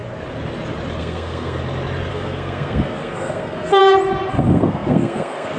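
Steady low vehicle hum, then about three and a half seconds in one loud, short horn blast on a single high note, cut off after less than half a second and followed by a brief rougher rumble.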